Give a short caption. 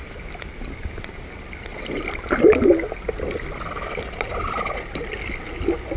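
Muffled water sounds recorded with the microphone underwater while swimming: gurgling and sloshing with scattered sharp clicks and knocks.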